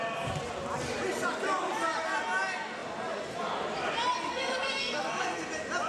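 Several spectators shouting over one another at a wrestling bout, with raised, strained yells urging on the wrestlers.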